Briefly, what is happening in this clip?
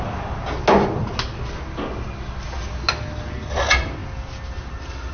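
Scattered clicks and knocks of hand tools on metal as the timing chain cover of a small-block V8 is worked at to pry it loose, over a low steady hum.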